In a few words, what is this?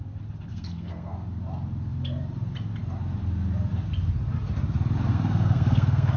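vehicle engine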